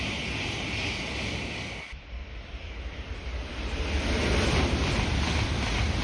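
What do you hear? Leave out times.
E7/W7-series Shinkansen trains running through a station at speed: a loud, steady rush of air and wheels on rail, swelling and fading with each pass. The sound breaks off and jumps abruptly a few times, and in one stretch a steady high whine rides over the rush.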